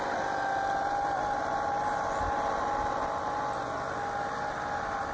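Electric motor of a radio-controlled fishing boat running at speed as the boat moves away: a steady whine that grows slightly fainter toward the end.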